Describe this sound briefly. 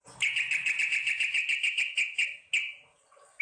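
Female yellow-vented bulbul (trucukan) calling to draw a male.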